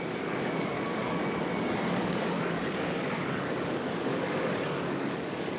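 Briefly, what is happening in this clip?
A pack of dirt-track racing karts running flat out, their small single-cylinder Predator engines making a loud, steady buzz that swells as karts come past.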